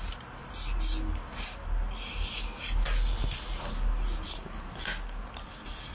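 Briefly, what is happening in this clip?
Marker pen scratching on a paper plate in short, faint strokes, with a couple of sharp clicks.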